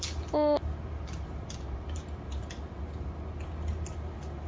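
Scattered light plastic clicks and taps as a pink plastic detangling brush is handled, fingers working at its flexible bristles, over a low steady hum.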